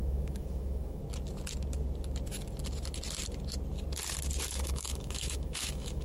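Small fabric hand flags on plastic sticks being handled and laid down: a run of rustles, crinkles and light taps, thickest about halfway through, over a low steady hum.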